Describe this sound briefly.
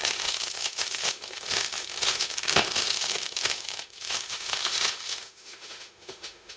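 Cellophane shrink-wrap being torn and peeled off a plastic Blu-ray case by hand.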